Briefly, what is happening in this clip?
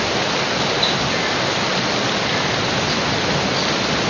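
Steady rush of flowing water throughout.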